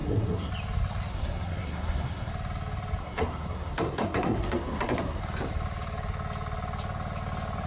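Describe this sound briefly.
Scattered knocks and clatter over a steady low hum.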